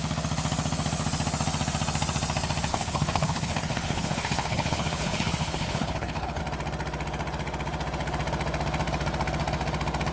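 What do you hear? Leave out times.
Engine of a mobile circular sawmill running steadily under load while the saw blade rips lengthwise through a petai log.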